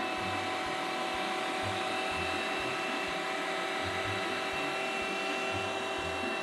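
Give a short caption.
Professional electric meat grinder running steadily with a constant motor whine, with irregular low rumbles underneath as a stretchy rubber toy figure's leg is forced into its feed tube.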